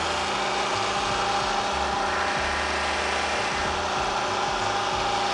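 Bridgeport vertical milling machine's spindle running steadily while a center drill cuts a hole in an aluminium block.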